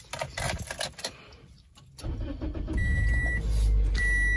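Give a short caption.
A Toyota car's engine is started and settles into a steady idle. Before it, a few sharp clicks and rattles are heard.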